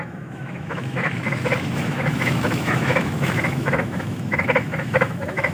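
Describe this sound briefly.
A frog chorus: many frogs croaking in fast, overlapping rattling pulses.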